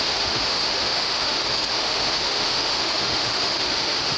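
Heavy rain pouring down, a loud, steady hiss with no breaks.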